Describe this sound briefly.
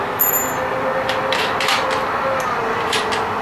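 Electric drill boring a hole through a go-kart's engine mounting plate.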